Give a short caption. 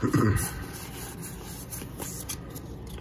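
Pokémon trading cards being handled and flipped through in the hands: soft sliding and rustling of card stock with a few light clicks.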